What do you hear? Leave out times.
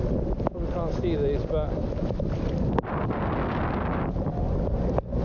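Loud wind buffeting the microphone over the steady drone of an outboard motor driving a small rigid inflatable boat through choppy sea.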